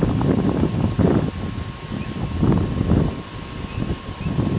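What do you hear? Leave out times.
A steady, high-pitched insect trill runs throughout.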